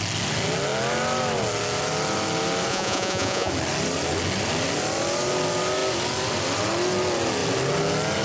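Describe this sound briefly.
Several demolition derby car engines revving up and down at once, their pitches rising and falling over each other as the cars shove and ram in the dirt arena, loud and continuous.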